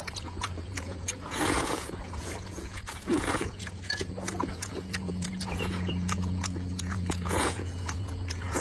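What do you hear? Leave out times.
Close-up eating noises: noodles slurped loudly from a bowl of chili broth in several long slurps, with chewing, lip smacks and chopsticks clicking against the bowl.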